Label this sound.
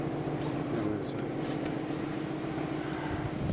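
outboard motor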